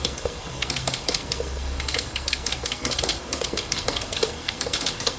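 Marker pen writing on a whiteboard: faint, irregular taps and short scratches as each capital letter is stroked, starting about half a second in.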